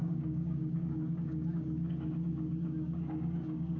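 Live blues band playing loudly in an instrumental stretch, a low note held steadily throughout as a drone under the electric guitar and drums.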